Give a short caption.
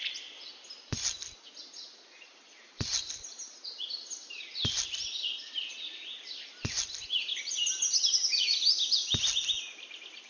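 Birds chirping and twittering.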